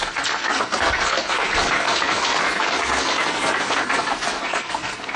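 Audience applauding: many people clapping, starting suddenly and easing off near the end.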